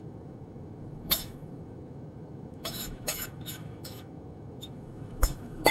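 Metal spoon scraping and tapping against a ceramic bowl as a tuna salad is spooned out: one sharp tap about a second in, then a run of short, faint scrapes about two and a half seconds in, over near silence.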